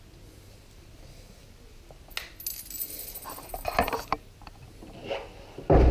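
Coins clinking and rattling down through the coin mechanism of a 1970 Unitra Fonica M-120M jukebox, with a sharp metallic clink about three and a half seconds in, then a heavy thump about two seconds later.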